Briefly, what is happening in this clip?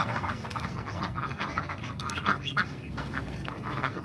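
A flock of ducks quacking continuously, many rapid overlapping quacks, with a couple of short lulls.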